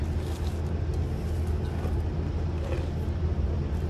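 A steady low background hum with no change in level, the kind a running motor or distant engine makes.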